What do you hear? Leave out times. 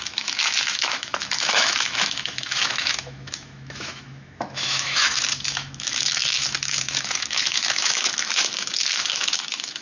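Packaging crinkling as it is handled by hand: a few soft rustles.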